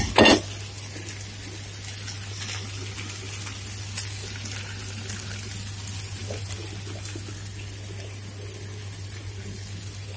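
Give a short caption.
Scattered light clicks and knocks of kitchen handling around the stove.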